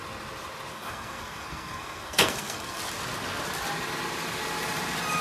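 Autocar rear-loader garbage truck's diesel engine running steadily, with one sharp bang about halfway through. The sound grows louder over the last seconds and a thin whine starts to come in near the end.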